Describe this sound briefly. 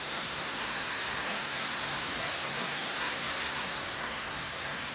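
Row of river fountain jets spraying, their water falling back onto the river surface in a steady hiss.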